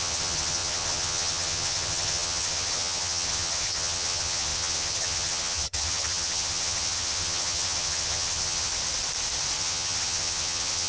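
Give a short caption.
Steady rain falling on forest foliage, a continuous hiss with scattered faint drop ticks.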